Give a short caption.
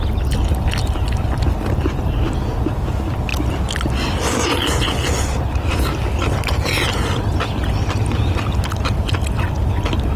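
People eating spicy stir-fried chicken with udon noodles: chewing and slurping, with frequent light clicks of chopsticks on plates and bowls, over a low steady rumble.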